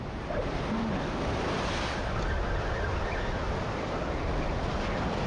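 Ocean surf breaking and washing over the shore rocks, with a surge about one and a half seconds in, and wind buffeting the microphone.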